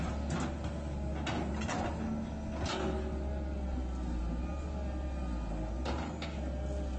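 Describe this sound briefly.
Caterpillar 320C excavator's diesel engine running under load, with tones that shift in pitch as the arm and bucket are worked. The steel bucket knocks and scrapes against the dirt and stones of the canal bank.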